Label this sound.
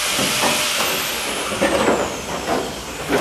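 sheet metal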